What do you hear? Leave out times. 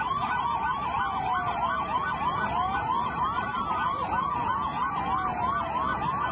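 Emergency vehicle sirens sounding continuously. One yelps in rapid up-and-down warbles.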